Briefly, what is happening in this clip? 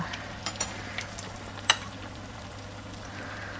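Grated-potato latke patties frying in hot oil in a pan, a steady sizzle; the oil is a little too hot.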